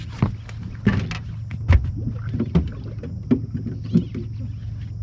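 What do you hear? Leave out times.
Steady low hum of a bass boat's electric trolling motor, with a run of sharp knocks and clicks from anglers moving and handling rods on the deck.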